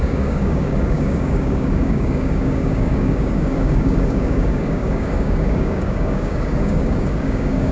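Car cabin noise while driving: a steady low rumble of engine and road noise heard from inside the car.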